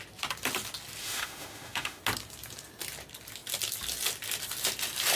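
Trading cards and foil card-pack wrappers being handled, with soft crinkling and scattered small clicks. Two sharper ticks come a little after two seconds in.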